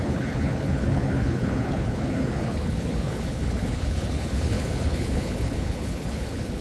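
Steady low roar of ocean surf breaking and washing around a rock jetty, with a faint high whine that fades out about two and a half seconds in.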